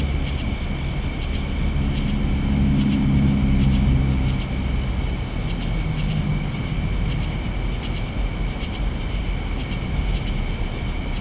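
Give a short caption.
Steady chorus of night insects chirping, high-pitched with a regular pulse.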